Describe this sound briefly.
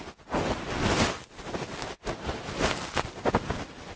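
Fluffy dog-tail ear cleaning on a binaural microphone.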